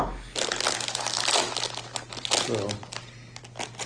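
A bowl knocks down onto the table at the start, then a plastic snack bag crinkles and rustles for a couple of seconds as it is handled and torn open.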